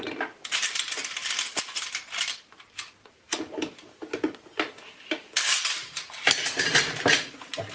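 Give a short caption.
Metal cutlery and dishes clattering and clinking as they are handled, knives, forks and spoons rattling into a cutlery drawer tray and a steel utensil holder in irregular bursts.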